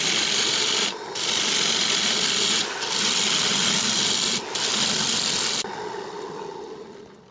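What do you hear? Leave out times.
A lathe gouge cuts into a spinning wooden disc, shearing off long ribbon shavings with a loud, steady rasping hiss.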